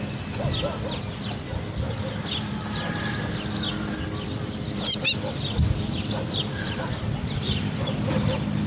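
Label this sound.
songbird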